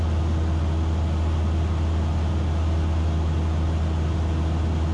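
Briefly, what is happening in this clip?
Single-engine light aircraft's piston engine and propeller droning loudly and steadily in level cruise flight, with a deep hum and a steady overtone above it.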